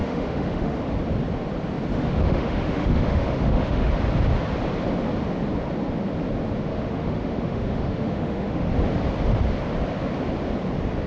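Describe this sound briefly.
Swollen river water rushing steadily over a low weir.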